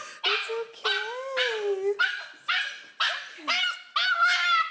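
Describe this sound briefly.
Cairn terrier howling, whining and yipping in excited greeting.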